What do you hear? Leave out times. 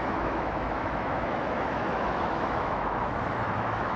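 Steady traffic on a dual carriageway: heavy lorries and cars passing continuously, a constant tyre noise on the road with diesel engines running beneath it.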